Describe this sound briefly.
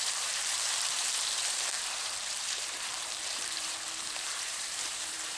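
Ground mustard paste sizzling as it fries in hot mustard oil in a kadai.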